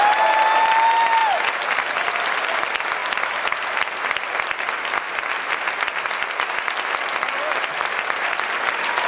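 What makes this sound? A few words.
audience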